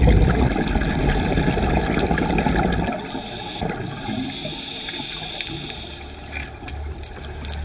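Underwater sound at a scuba diver's camera: a low, uneven rumble of water and exhaust bubbles, louder in the first three seconds, then weaker.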